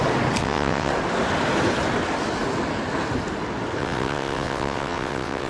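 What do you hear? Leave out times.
Ocean surf washing against a rocky shore, with wind buffeting the microphone.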